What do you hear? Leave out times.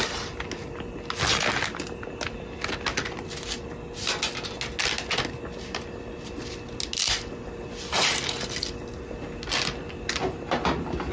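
Dry spaghetti being snapped in half by hand.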